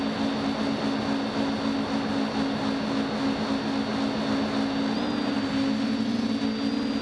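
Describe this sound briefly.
Quadcopter's electric motors and propellers humming steadily, heard from the craft's own onboard camera, with a high whine above the hum.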